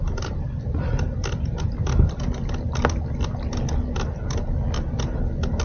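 Mountain bike riding over a rough dirt path: irregular clicks and rattles, a few each second, over a low steady rumble.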